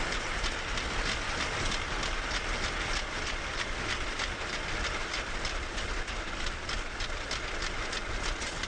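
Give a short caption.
Ford Model T four-cylinder engine running steadily as the railcar rolls along the rails, with its steel wheels clicking over the track.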